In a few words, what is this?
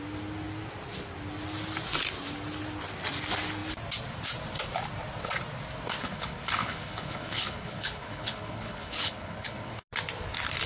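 bamboo shoot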